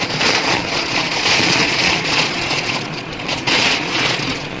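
Thin clear plastic bag crinkling and rustling faintly and irregularly as a hand digs into the dried beans inside it.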